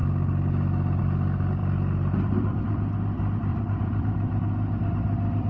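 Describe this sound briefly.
John Deere 350 crawler loader backhoe's engine running.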